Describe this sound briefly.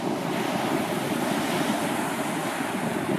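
Sea surf on a sandy beach.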